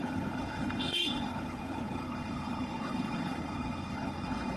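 Motorcycle riding along with steady engine and road noise. About a second in, a vehicle horn gives one short beep.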